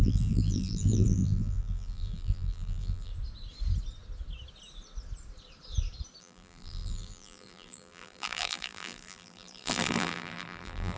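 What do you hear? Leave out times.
Wind buffeting the microphone.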